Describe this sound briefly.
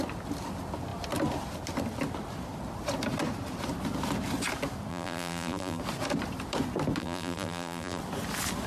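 Irregular plastic clicks and knocks as the air filter housings and the plastic engine cover are handled and pushed back into place on a car engine, with the engine off.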